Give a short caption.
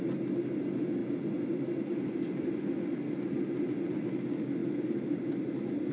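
Jet airliner cabin noise during descent: the steady, even rush of the engines and airflow heard from a window seat inside the cabin.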